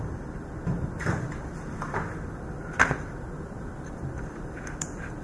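A handful of scattered knocks and clicks, handling noise close to the microphone as someone moves about right at the desk; the sharpest, loudest click comes about three seconds in and a shorter one near the end.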